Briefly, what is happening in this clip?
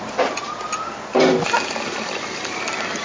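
Whole beetroots being washed by hand in a metal basin of water: irregular splashes, sloshes and drips as the beets are rubbed, lifted and dropped back in.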